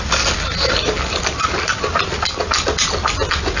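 Close-up crunching and chewing of a deep-fried brown sugar glutinous rice cake (hongtang ciba): irregular crisp crackles of the fried crust as it is bitten and chewed.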